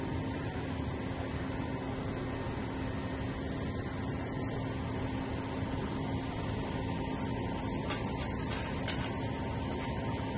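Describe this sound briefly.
Heavy diesel engines running steadily.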